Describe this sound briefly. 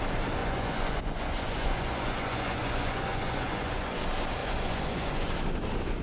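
Low, steady rumble inside a chase vehicle driving in rain.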